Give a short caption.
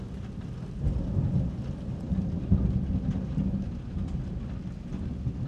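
Steady rain falling, with two long rolls of low thunder.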